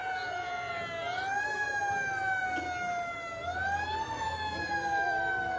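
Fire truck siren wailing, its pitch rising quickly about a second in and again near four seconds in, then sinking slowly after each rise.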